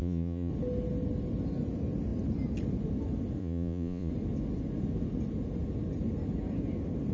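Steady airliner cabin noise during the climb: an even low rumble of jet engines and airflow heard through the fuselage at a window seat. A brief steady tone sounds about half a second in.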